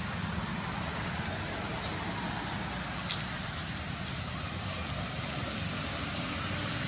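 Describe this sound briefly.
Outdoor ambience: a steady low rumble like distant road traffic.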